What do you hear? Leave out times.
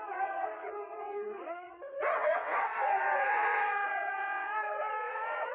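Several huskies howling and yowling together in long, wavering calls that overlap at different pitches, in several bouts with short breaks.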